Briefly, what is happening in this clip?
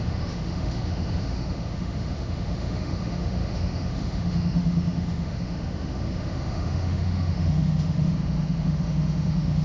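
Interior sound of a Volvo B12BLEA articulated diesel bus under way.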